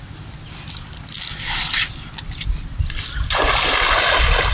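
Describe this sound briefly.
Wet cast net handled over mud: a run of small clicks and clinks from the net's lead sinkers and mesh, with squelches of mud, thinning out after about half way.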